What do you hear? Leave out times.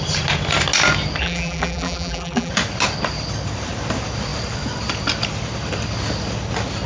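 Steel hand tools clinking and tapping against each other and against a brass sprayer pump body as the pump is taken apart.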